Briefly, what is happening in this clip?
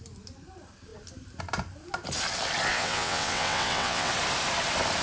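Chopped chicken pieces hitting hot oil in an aluminium karahi and sizzling loudly and steadily.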